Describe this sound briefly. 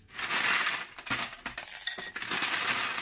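A glass mixing bowl being filled for a cold-water bath.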